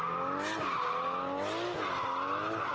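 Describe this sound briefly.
Nissan Skyline GT-R R32 N1 Nismo's single-turbo RB26DETT straight-six revving hard, its pitch climbing and dropping back again and again through gear changes and throttle lifts as the car powerslides.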